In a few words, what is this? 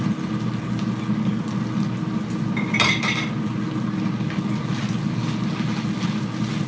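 frying pan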